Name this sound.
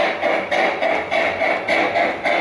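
model train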